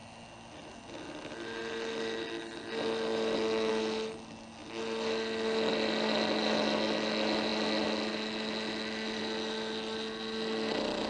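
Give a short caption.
Foredom flex-shaft rotary carving tool running, its burr grinding into the wooden head of a lemon reamer. The motor hums steadily.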